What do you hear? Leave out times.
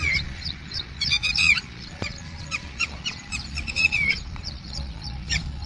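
Red-wattled lapwings giving volleys of sharp, high, repeated alarm calls. They are mobbing dogs that have come close to their eggs.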